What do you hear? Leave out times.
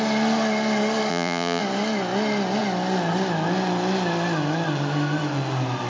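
A modified turbo-diesel pickup pulling a sled at full throttle.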